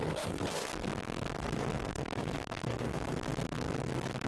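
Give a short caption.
A Subaru Impreza rally car's turbocharged flat-four engine (WRX swap) pulling hard on a gravel stage, heard from inside the cabin, its note stepping up and down with the gear changes and throttle. Several sharp knocks and clatters of gravel and rough road hitting the car come through over it.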